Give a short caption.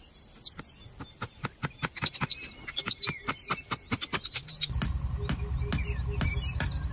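Small hammer tapping nails into bamboo slats.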